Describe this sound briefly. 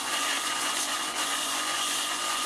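Motor-driven spinning disc shaving the fibrous husk off a young coconut: a steady machine whine with a coarse rasping as the husk is ground away.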